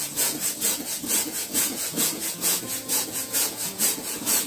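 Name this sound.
balloon pump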